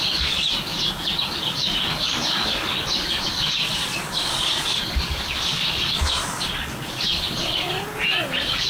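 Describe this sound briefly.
Wild birds chirping and calling, many short high chirps and trills one after another, over steady outdoor background noise.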